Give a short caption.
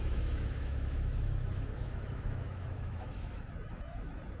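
Road traffic passing close, classic cars and vans among it, with engines running steadily at low speed.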